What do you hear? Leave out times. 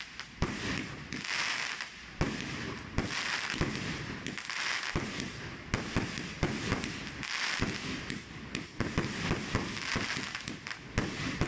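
Aerial fireworks going off in a fast, unbroken barrage of bangs and crackling bursts.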